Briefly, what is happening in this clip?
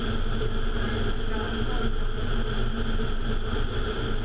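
Indoor vertical wind tunnel running: a loud, steady rush of air through the flight chamber buffeting the camera microphone, with a constant hum from the tunnel's fans underneath.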